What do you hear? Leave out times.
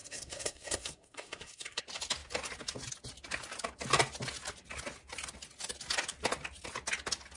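Medicine packets, plastic pouches and blister packs crinkling and rustling as they are handled and packed, with small clicks and knocks of a clear plastic organizer box.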